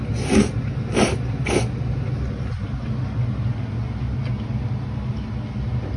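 A steady low mechanical hum, with three short noisy bursts between about a half and two seconds in.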